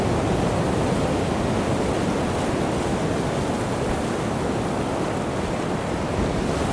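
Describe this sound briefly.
Ocean surf.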